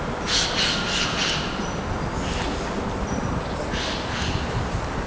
Soundscapes > Nature
20250312 Collserola Crow
Urban Ambience Recording in collab with Narcís Monturiol Institute, Barcelona, March 2025. Using a Zoom H-1 Recorder.
Nature, Crow, Collserola